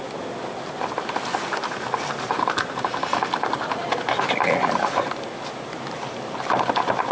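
Small metal clicks and scrapes of dissecting scissors and forceps working at a turtle's shell and skin, in quick irregular runs, with a louder cluster of clicks about six and a half seconds in.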